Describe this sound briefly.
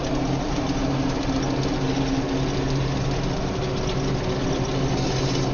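Fortschritt E 514 combine harvester heard from inside its cab while harvesting grain: the engine and threshing machinery run with a steady drone and a constant rattle.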